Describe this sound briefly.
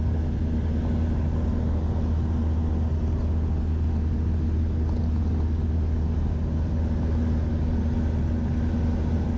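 Steady drone of a small high-wing light aircraft's engine and propeller, heard from inside the cabin.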